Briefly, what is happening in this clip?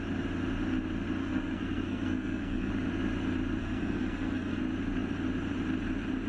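Performance boat's Mercury Racing outboard running steadily at speed, its engine drone over rushing water and wind.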